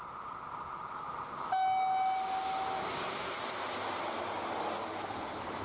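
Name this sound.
train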